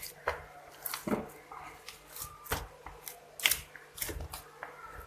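Hands kneading soft pizza dough in a steel bowl: a scattering of faint, short, sticky squishes and light taps at an irregular pace.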